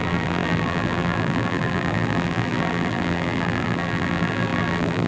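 Steady roar of gas-fired glassblowing furnace and glory hole burners, with a faint steady high tone running through it.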